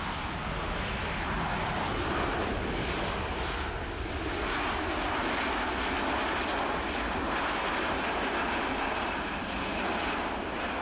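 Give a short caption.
Boeing 787-9 Dreamliner's GEnx-1B turbofan engines on the landing rollout just after touchdown.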